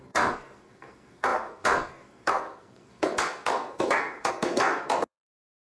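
A slow clap: single hand claps, each trailing a short echo, start about a second apart and speed up to about five a second, then cut off suddenly.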